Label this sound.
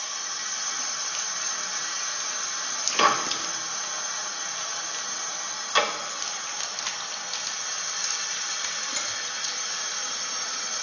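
water tap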